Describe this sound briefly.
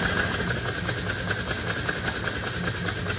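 Scale live-steam 4-8-4 Northern locomotive's cylinders and Walschaerts valve gear running fast with the driving wheels spinning free off the rails: rapid, even exhaust beats over a steady hiss, with a mechanical clatter from the rods.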